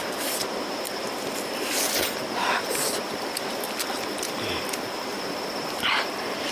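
Close-up mouth sounds of eating grilled fish off a bamboo skewer: a few short sucking and smacking noises, the loudest near the end, over a steady background hiss.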